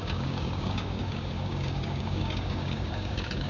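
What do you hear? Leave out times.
A hot-rodded 1957 Chevrolet Bel Air's engine idling steadily, with a low, even exhaust note.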